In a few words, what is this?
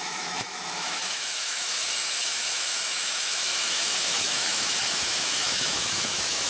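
steam locomotive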